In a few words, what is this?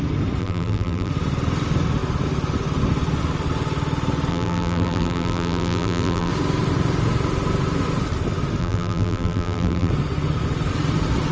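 motorcycle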